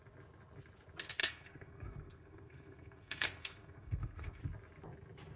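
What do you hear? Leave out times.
Broccoli florets being set down by hand into a glass baking dish.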